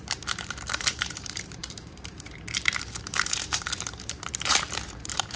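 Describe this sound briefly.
Foil wrapper of a Pokémon trading card booster pack crinkling and tearing as it is worked open by hand, a stubborn pack that resists opening.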